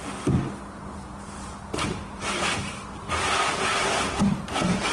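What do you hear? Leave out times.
A wardrobe back panel sliding down in the rebated grooves of the side panels.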